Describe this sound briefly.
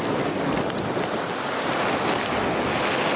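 Storm-driven wind and choppy harbor water slapping around docks and pilings, a steady rushing noise with wind buffeting the microphone.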